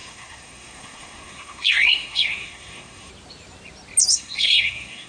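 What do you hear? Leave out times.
Small birds chirping.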